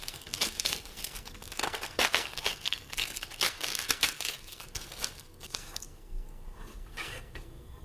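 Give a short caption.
Crisp crackling, snapping and tearing as leaves are pulled off a head of iceberg lettuce, uneven and continuous.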